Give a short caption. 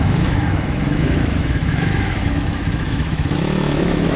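Small pit bike engine heard from on board.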